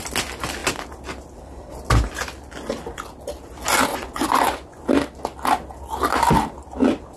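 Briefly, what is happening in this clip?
Close-up eating sounds: chewing and crunching, with the crackle and tearing of grilled shrimp shells pulled apart by hand, in irregular clusters of short sharp clicks.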